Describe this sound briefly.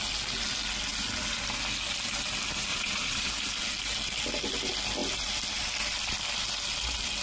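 Turmeric-coated fish steaks sizzling steadily in hot oil in a black pan.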